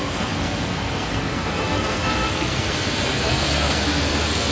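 Low, steady rumble of road traffic and vehicle engines, growing louder about three and a half seconds in.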